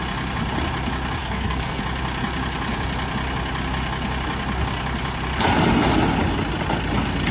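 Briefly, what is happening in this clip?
Diesel engine of a 1996 Volvo WX garbage truck idling while the Amrep manual side-loader hydraulics work.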